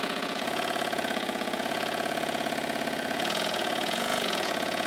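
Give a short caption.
Small homemade oscillating ('wobbler') model engine running fast, with a rapid, even beat of its strokes. Its note wavers a few times as the speed shifts.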